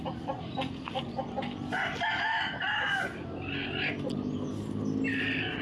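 Village chickens clucking in short, rapid notes, with a loud rooster crow about one and a half seconds in and another loud call near the end.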